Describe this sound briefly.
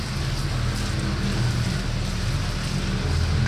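Metal spoon stirring a wet raw ground-meat meatball mixture in a plastic bowl, a steady moist squelching and scraping.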